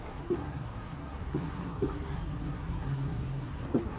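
Marker pen writing on a whiteboard: a few short scratchy strokes as words are written.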